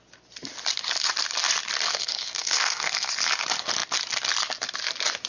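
Foil wrapper of a 2017-18 Panini Donruss Optic basketball card pack crinkling and tearing as it is pulled open by hand. The crackling starts about a second in and stops just before the end.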